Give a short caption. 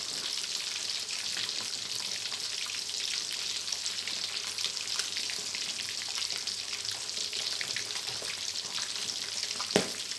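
Sun-dried red tilapia deep-frying in a wok of hot oil.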